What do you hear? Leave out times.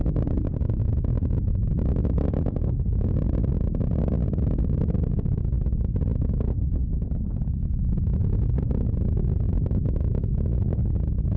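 Continuous low rumble of the GSLV Mk III rocket climbing away after liftoff, heard from across the water, with a ragged crackle over the steady roar and no break.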